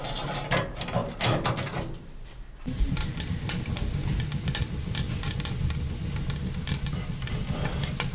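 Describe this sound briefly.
Metal knocks, scrapes and clinks from a round wood-burning stove and a steel pot being set on it, mixed with stretches of rushing, water-like noise.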